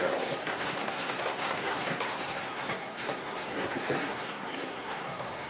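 Hoofbeats of a ridden horse moving on the sand footing of an indoor riding arena: a steady run of soft, muted footfalls.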